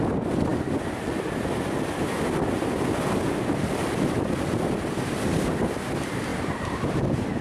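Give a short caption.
Wind buffeting the camera's microphone.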